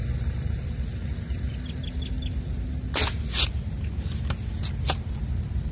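An air rifle fires once, a sharp crack about two and a half seconds in, followed by a weaker crack about half a second later and two faint clicks, over a low steady wind rumble.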